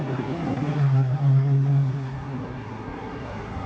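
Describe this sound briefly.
Street traffic.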